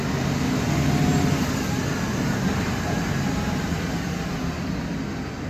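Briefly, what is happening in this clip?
Cabin noise of a 2008 MAN Lion's Classic CNG city bus under way: a steady drone with a whine from the noisy differential and ZF Ecomat gearbox.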